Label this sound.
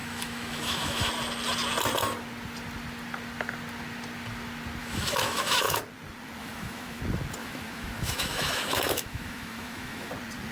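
cordless drill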